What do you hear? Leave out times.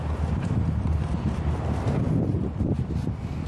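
Rustling and scattered light knocks of rabbits moving in a hutch, over a steady low hum.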